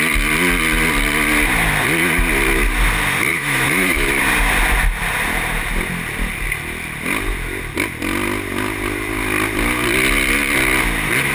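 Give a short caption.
KTM motocross bike's engine, heard on board, revving up and easing off again and again as the rider works the throttle and shifts on a dirt track. The pitch climbs and drops repeatedly.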